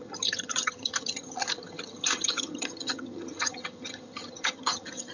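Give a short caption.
Close-up crunching and chewing of crispy battered fried chicken wings.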